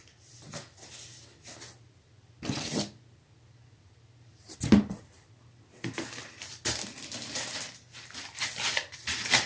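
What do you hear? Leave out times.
Clear plastic wrap and a cardboard box being handled while a machine is unpacked.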